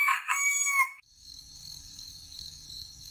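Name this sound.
rooster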